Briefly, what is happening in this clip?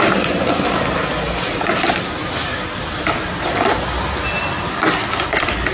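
Rook pecking and tugging at a plastic takeout container: a scatter of sharp, irregular clicks and knocks of beak on plastic.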